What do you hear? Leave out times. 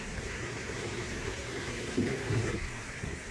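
Top-loading washing machine filling, water pouring steadily into the tub.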